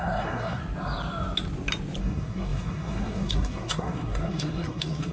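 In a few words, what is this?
rooster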